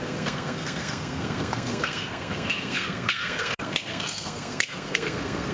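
Busy food-court ambience: background chatter with repeated clinks and knocks of dishes and utensils.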